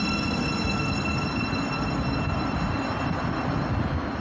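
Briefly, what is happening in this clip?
Thameslink Class 700 electric multiple unit running with a steady high-pitched electrical whine of several tones over a low rumble.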